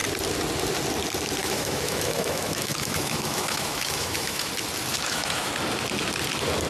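Charcoal barbecue crackling and sizzling under cod fillets, its fire fanned hot by a strong wind: many small sharp crackles over a steady hiss.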